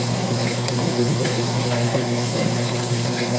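Old belt-driven metal lathe running steadily as a reamer is fed from the tailstock into the spinning part, with a few faint ticks over the hum.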